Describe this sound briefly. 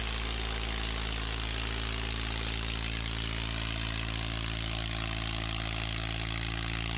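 Swaraj 855 FE tractor's three-cylinder diesel engine running loud and steady at constant speed. It is labouring under heavy load while dragging two disc harrows through ploughed soil.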